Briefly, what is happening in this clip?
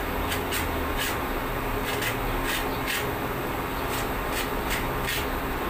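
Lemon peel being grated on a small hand grater for zest.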